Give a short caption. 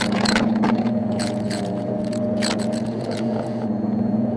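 Shark upright vacuum cleaner running steadily with a loud motor hum.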